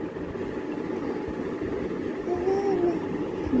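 A steady mechanical hum runs throughout, with a short hummed voice sound about two and a half seconds in.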